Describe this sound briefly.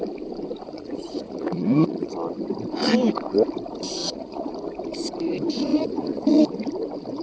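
ITC spirit-box style audio: a rapid stream of short, chopped fragments of reversed, remixed speech, broken up with clicks and bursts of hiss, over a faint steady high whine.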